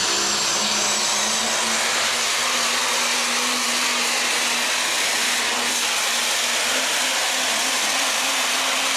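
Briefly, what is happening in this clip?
Super stock turbocharged diesel pulling truck under full throttle, hauling a pulling sled.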